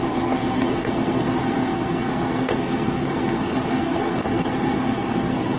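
Small screwdriver working a screw into a laptop's drive-bay caddy: two sharp clicks about a second and about two and a half seconds in, then a few fainter ticks, over a steady background hum.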